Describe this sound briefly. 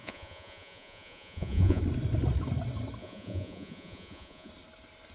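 Scuba diver's exhaled bubbles from the regulator.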